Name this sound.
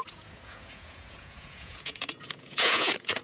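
plastic bag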